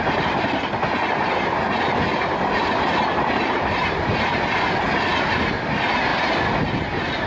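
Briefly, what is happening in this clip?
Diesel locomotive rumbling closer.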